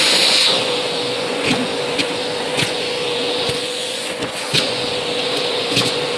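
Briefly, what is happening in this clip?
Vacuum cleaner running steadily with a crevice-tool nozzle, sucking dried beans and seeds off carpet. The beans clatter and crunch up the nozzle in many quick, irregular clicks over the steady motor whine.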